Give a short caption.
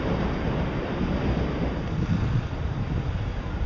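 A steady rushing din of outdoor night-street noise with a heavy low rumble, typical of wind on the microphone.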